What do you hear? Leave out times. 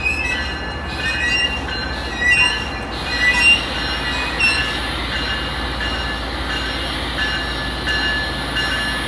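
Amtrak passenger train hauled by a Siemens ACS-64 electric locomotive rolling past at low speed. Under a steady low rumble, the wheels click regularly over rail joints and squeal in high steady tones.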